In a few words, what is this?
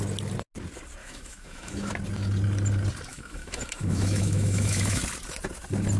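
washing machine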